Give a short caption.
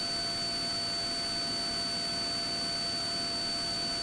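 Steady in-flight cabin noise of a Cessna T182T Skylane's turbocharged 540 cubic inch Lycoming engine and propeller, an even hiss with a thin, steady high whine over it.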